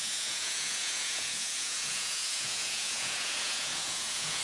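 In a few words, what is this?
steam locomotive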